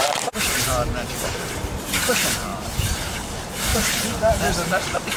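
Scythe blade swishing through long meadow grass in a steady rhythm of repeated cutting strokes.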